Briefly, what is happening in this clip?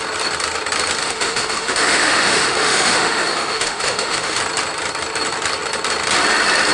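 Electric willow-rod splitting machine running steadily with a constant high whine, as willow rods are fed through one after another and split lengthwise into three or four strips.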